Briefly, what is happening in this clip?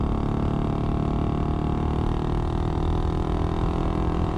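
Tillotson 212 single-cylinder minibike engine running at full throttle on a top-speed run.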